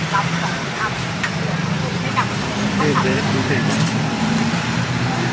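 Busy night street-food ambience: a steady low hum like an idling engine under the scattered chatter of diners and passers-by, with a few sharp clinks.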